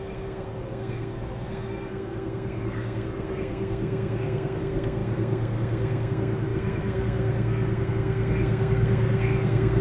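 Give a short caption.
A locomotive-hauled passenger train approaching, its low rumble growing steadily louder.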